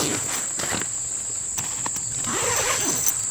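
The tent's door zipper is pulled open in two long scraping runs. Insects keep up a steady high buzz behind it.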